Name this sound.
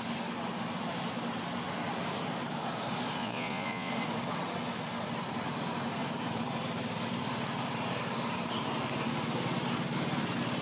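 insects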